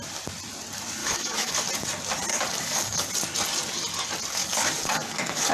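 Milk, sugar and mawa mixture with ghee bubbling and crackling in a nonstick pan, with a spoon stirring it and one sharp click about half a second in.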